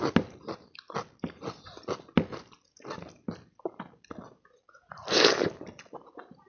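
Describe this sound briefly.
Close-miked chewing of raw cucumber slices: a steady run of small wet crunches and mouth clicks.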